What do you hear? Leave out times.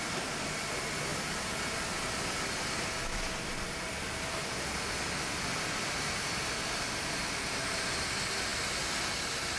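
Steady roar of aircraft and ground equipment on an airport apron.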